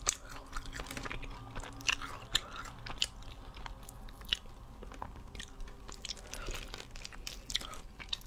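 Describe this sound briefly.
Close-miked eating of spicy crayfish: crayfish shells cracking as they are peeled, with biting and chewing of the tail meat, a steady run of irregular crunches and clicks.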